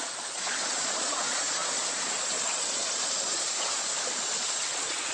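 River in flood rushing steadily over a shallow crossing.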